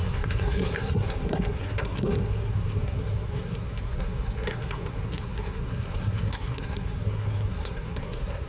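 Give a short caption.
Kelpie–German Shepherd cross dog chewing raw food from a stainless steel bowl.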